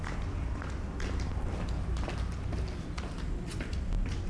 Buje, Croatia - old lady knitting by the window
quiet times around stony village, short conversation between neighbors, doors, keys, crickets ...